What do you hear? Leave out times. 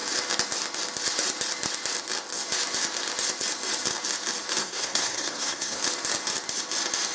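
Pulsed stick welding arc on cast iron, crackling and sputtering steadily.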